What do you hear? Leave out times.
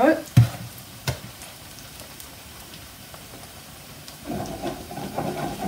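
Small banana fritters frying in hot oil in a nonstick pan, a faint steady sizzle.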